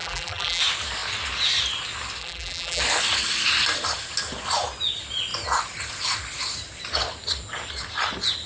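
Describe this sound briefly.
Metal spatula scraping and stirring a thick, wet spice paste in a metal wok, with sizzling from the pan as the masala is fried down with a splash of water.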